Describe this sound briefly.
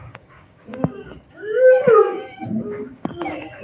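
A dog howling.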